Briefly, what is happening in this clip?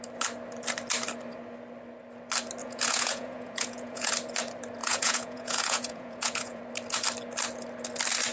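Stickerless Cyclone Boys 3x3 speed cube being turned by hand.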